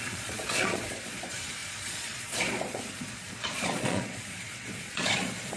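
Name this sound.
spatula in wok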